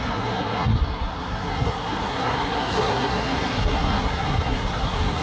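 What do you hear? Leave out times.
Busy city road traffic: car engines and tyres passing steadily.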